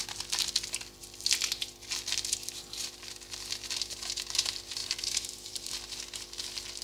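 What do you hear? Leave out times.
Thin plastic bag crinkling and crackling irregularly as it is squeezed, shaken and crumpled to empty citric acid powder out of it.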